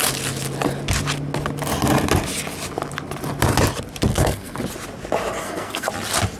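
Cellophane wrap being torn open by its tear strip and crinkled off a cardboard trading-card box, a run of crackles and sharp clicks, with a low steady hum through the first half.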